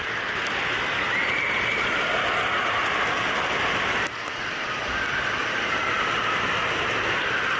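Steady rush of spraying and splashing water from water-park sprays and fountains, echoing in a large indoor pool hall. The level briefly drops about four seconds in.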